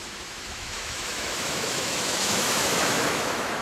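A sea wave surging up the shore, its rushing wash building to a peak about two and a half to three seconds in, then easing slightly.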